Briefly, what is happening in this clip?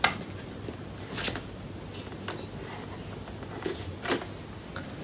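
Scissors snipping at the packaging of a small cardboard box.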